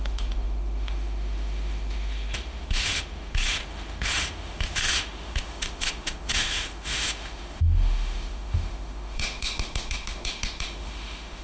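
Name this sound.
grater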